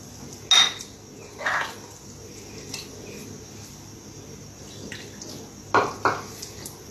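Metal spoon stirring thick flour batter in a glass bowl, clinking against the glass now and then: a sharp clink about half a second in, a softer one a second later, and two more close together near the end.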